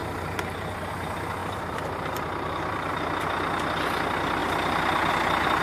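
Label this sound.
truck engine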